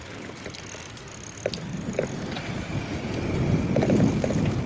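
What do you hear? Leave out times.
Bicycles rolling on pavement.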